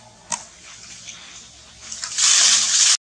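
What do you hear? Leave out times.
Irregular crackling and rustling of leaves and twigs.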